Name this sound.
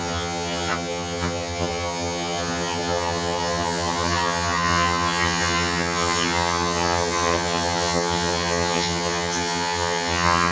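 wood lathe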